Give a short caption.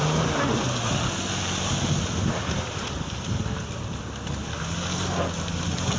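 A vehicle's engine running and revving in stretches as it is pushed out of mud, with people's voices calling out now and then and wind buffeting the microphone.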